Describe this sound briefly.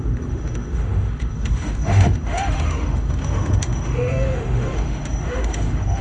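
Electric motor and gearbox of an Axial SCX10 scale RC crawler whining as it crawls over sand and rock, over a steady low hum.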